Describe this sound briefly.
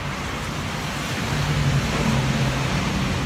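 Hum of road traffic from a motor vehicle.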